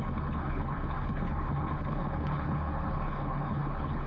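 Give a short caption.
Off-road race truck engine running hard at racing speed, a loud steady drone whose pitch and tone change abruptly a few times.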